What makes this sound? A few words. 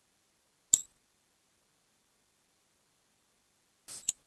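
clicks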